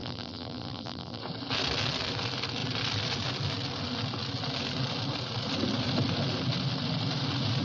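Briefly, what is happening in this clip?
A brushwood pyre burning, with steady crackling.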